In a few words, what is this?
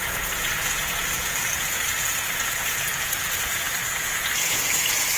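frying food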